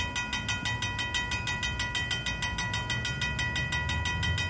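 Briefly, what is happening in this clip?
An old mechanical railroad crossing bell ringing fast and without pause, its strokes even and ringing, over a low rumble that swells and fades.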